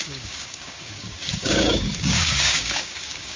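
A silverback mountain gorilla gives a low, rough vocalization about a second long near the middle, with faint voices around it.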